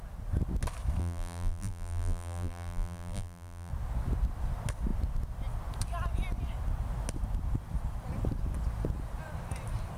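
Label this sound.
volleyball hit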